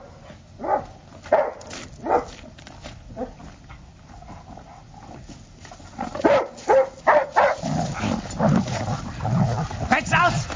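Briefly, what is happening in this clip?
A dog barking in short repeated barks.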